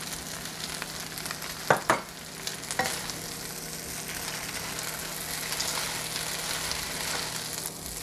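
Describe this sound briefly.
Pad thai rice noodles, tofu and garlic chives sizzling in a hot nonstick wok, with a steady hiss while a spatula and fork toss and scrape them.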